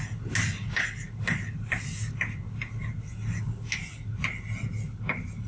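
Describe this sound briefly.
Chalk tapping and scraping on a chalkboard as an equation is written.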